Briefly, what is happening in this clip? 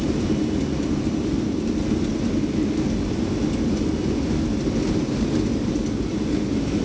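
Boeing 737-500's CFM56-3 jet engines running with a steady low rumble, heard from inside the cabin over the wing as the airliner rolls along the runway.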